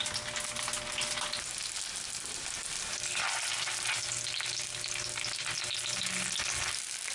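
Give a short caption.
Gimmari (glass-noodle rolls wrapped in rice paper and seaweed) frying in oil in a cast-iron skillet.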